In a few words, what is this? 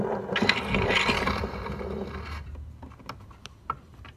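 gramophone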